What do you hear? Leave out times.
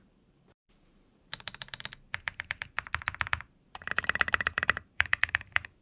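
Fast typing on a ZIPPO custom mechanical keyboard with SA-profile keycaps on JWK SOTC switches, an aluminium plate and PORON and IXPE foam inside, in a rapid stream of key clacks.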